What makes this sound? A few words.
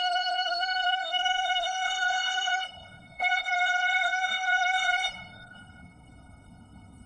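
train horn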